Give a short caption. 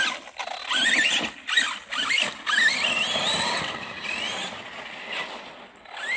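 Arrma Kraton 4S RC monster truck's brushless motor and drivetrain whining at high revs. The pitch rises again and again with each burst of throttle, and the sound cuts in and out several times.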